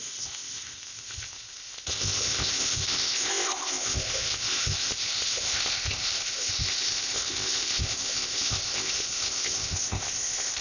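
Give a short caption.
Steak frying in oil with garlic cloves in a pan on a portable gas stove, a steady sizzle. The sizzle builds gradually.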